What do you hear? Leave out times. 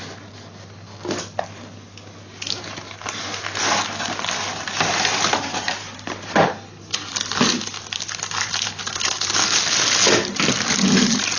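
Plastic packaging bag crinkling and rustling as a Plarail toy train is unwrapped, with clicks and knocks of the hard plastic train cars being handled and set on a table.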